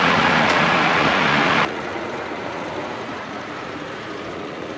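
Loud, steady road-traffic noise from a vehicle on the street. It cuts off suddenly about two seconds in, leaving a quieter steady background hum.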